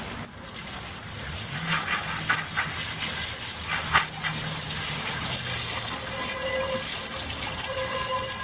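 Garden hose spray nozzle spraying water into a cast iron Dutch oven and splashing onto a plastic tarp, rinsing the pot after its vinegar soak. The spray runs steadily, with a few sharper splashes around the middle.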